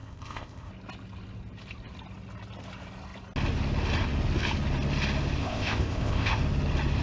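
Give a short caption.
Sailing yacht under way: water rushing along the hull with a steady low hum.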